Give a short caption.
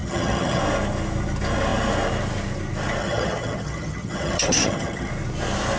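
Vintage Crosley Shelvador refrigerator's compressor running with a steady low hum, started by an external start device that bypasses its original hot-wire relay.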